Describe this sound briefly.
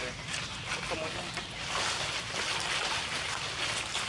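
Outdoor ambience around a macaque troop: many short, high chirps and squeaks repeat throughout, with a few rising calls and rustling among them.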